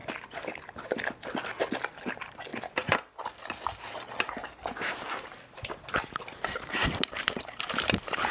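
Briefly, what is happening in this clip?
Black Labrador eating dry kibble from a glass dish: close, rapid crunching and chewing, with its muzzle clicking and scraping against the glass.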